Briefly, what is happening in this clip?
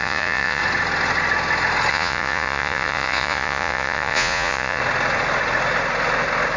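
A 1999 International 9900 semi tractor's diesel engine idling steadily.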